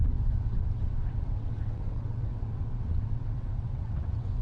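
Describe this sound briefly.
Steady low rumble of outdoor background noise, with nothing sudden standing out.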